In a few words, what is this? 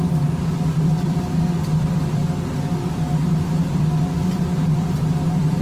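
hum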